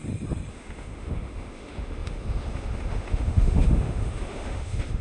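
Wind buffeting the microphone over the rumble and rattle of a mountain bike rolling fast down a rough dirt trail. The rumble is loudest about three and a half seconds in.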